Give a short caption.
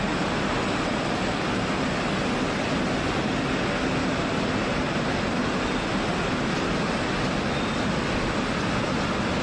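Rubber hose extrusion production lines running: a steady, even machine noise with a faint low hum.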